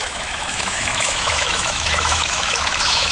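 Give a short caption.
Water from a garden hose splashing into a plastic basin as it fills.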